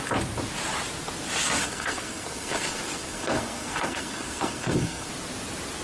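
Irregular light knocks, taps and clicks of plywood and boards being handled by hand, with a brief rustle; the sharpest knocks come a little past halfway.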